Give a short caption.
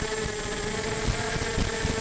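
Brushless motors and 5040 propellers of an EMAX 250 quadcopter whining in flight.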